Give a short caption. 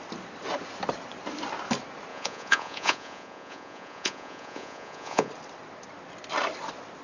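Bricklaying: a trowel scraping and knocking on bricks and mortar, an irregular string of short scrapes and sharp clicks.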